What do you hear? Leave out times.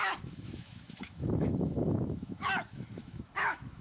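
Jack Russell terrier giving three sharp play barks, each dropping in pitch: one.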